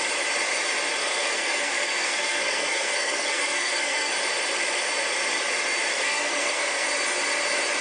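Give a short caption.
Steady whir of running cooling fans.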